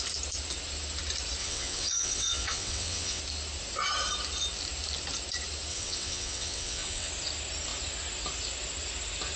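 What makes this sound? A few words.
light fixture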